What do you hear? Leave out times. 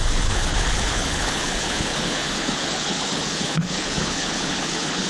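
Steady rushing of a waterfall and water running over rocks.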